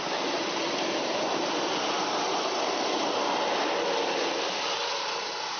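Steady rushing background noise with no clear tones, swelling about two and a half to three and a half seconds in and easing off near the end.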